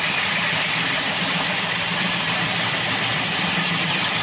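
Electric granite floor grinding machine running steadily, its motor turning the grinding plate against the concrete floor with an even hum under a dense grinding hiss.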